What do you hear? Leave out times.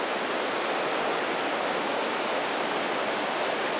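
The Breitach river rushing through its narrow rocky gorge: a steady, unbroken rush of white water.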